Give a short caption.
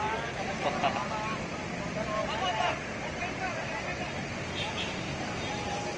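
People talking in a crowd over the steady low rumble of idling diesel tour bus engines.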